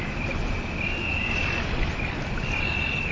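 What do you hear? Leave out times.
Crickets chirping in a night chorus.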